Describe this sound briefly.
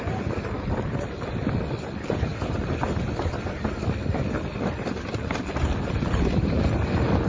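Mountain bike descending a dirt trail at speed: steady wind noise buffeting the action camera's microphone over the rumble of knobby tyres on packed dirt, with small rattles and clicks from the bike over bumps.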